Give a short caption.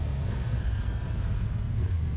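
Triumph Street Triple RS three-cylinder engine running under way, with heavy low wind rush.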